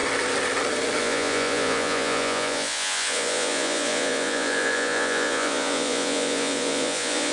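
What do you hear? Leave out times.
Barrel-grip jigsaw cutting through a chipboard worktop: the motor runs steadily under load with two brief dips.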